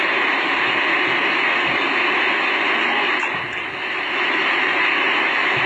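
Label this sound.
flood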